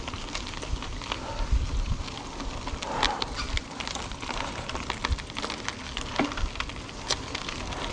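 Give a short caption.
Hardtail mountain bike riding down a rough trail: a continuous low rumble with many quick clicks and knocks from the bike rattling over bumps.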